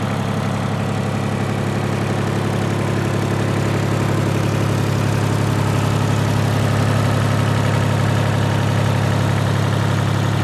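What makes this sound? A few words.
tractor engine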